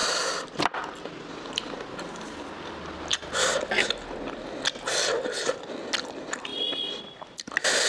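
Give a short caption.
Close-miked mukbang eating: wet chewing of momo dumplings in soup, with slurping and a ceramic spoon scraping and clinking in the bowl.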